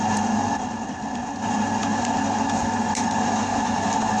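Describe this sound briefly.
Hair dryer switched on for a test run.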